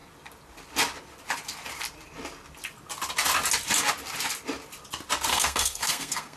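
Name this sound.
ice chewing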